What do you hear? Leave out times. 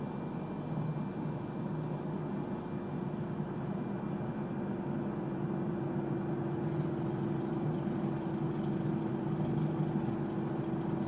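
Inside the passenger cabin of an E3-series Shinkansen train running at a steady speed.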